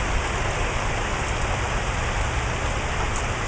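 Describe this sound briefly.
Steady hiss of rain falling, with a low rumble underneath.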